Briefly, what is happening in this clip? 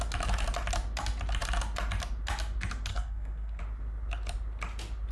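Typing on a computer keyboard.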